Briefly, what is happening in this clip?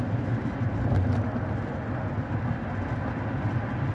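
Car driving, heard from inside the cabin: steady engine and road noise.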